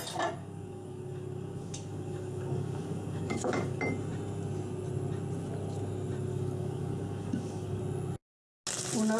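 Wooden fork knocking and scraping against a nonstick frying pan as boiled potato pieces are turned in oil: a few clicks at the start and again around three and a half seconds in, over a steady low hum. Near the end, after a brief break, loud sizzling as the oil reaches frying temperature and the potatoes start to fry.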